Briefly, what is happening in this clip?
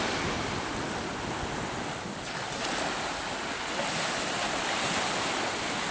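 Small waves breaking and washing up on a sandy beach.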